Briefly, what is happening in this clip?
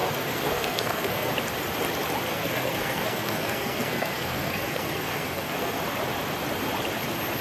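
Shallow rocky river running over stones: a steady rush of flowing water.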